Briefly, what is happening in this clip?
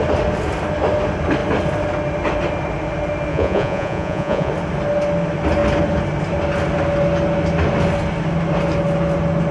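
Single-car diesel railcar running along single track, heard from inside the cab: a steady engine drone and rumble with sharp clacks at uneven intervals as the wheels pass over rail joints.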